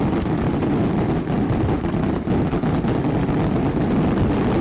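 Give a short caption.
Fireworks display at its height: a dense, continuous barrage of aerial shells and crackling bursts running together into one loud rumble.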